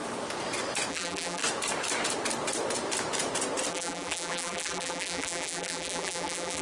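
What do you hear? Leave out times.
A resin-loaded brush stippling fiberglass mat onto a mould form.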